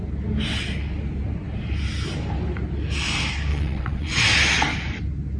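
Bursts of hissing noise from a smartphone speaker playing back a voice recording from an audio-jammer test, with no speech coming through. Four short bursts, about a second apart, the loudest about four and a half seconds in.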